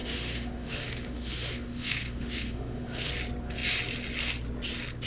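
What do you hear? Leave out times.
Loose rhinestones brushed back and forth over a rhinestone template with a foam brush.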